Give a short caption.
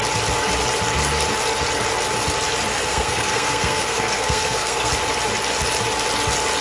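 Pineapple, pepper and onion sauce boiling in a pan on a portable induction cooktop: a steady bubbling as it reduces, with a constant thin tone underneath.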